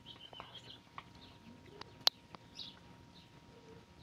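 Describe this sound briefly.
Ladder-backed woodpecker calling.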